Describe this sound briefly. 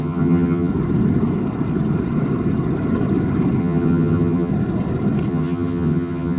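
Crickets chirring in one continuous high-pitched drone, over a steady low rumble.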